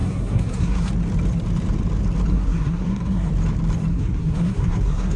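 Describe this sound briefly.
Steady engine and tyre rumble inside the cabin of a four-wheel-drive vehicle driving on a snow-covered road.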